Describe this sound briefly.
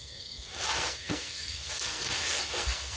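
Wet sponges squeezed and kneaded by hand in thick soapy lather: a fizzing, crackling hiss of foam that swells with each squeeze, with soft squelches and a few sharp wet clicks.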